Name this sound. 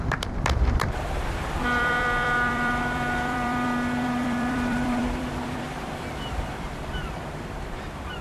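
ship horn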